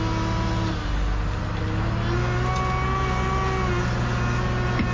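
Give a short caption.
Loader's diesel engine working its hydraulics as the bucket lifts and tips dung into a muck spreader.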